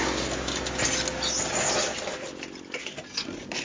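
An engine running steadily and fading out over the first couple of seconds, followed by scattered light clicks and taps.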